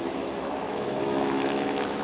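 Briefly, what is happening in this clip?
Helicopter running close by.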